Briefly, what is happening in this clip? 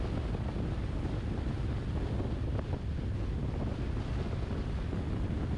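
Steady rushing wind and road noise of a car driving at speed, with wind buffeting the microphone.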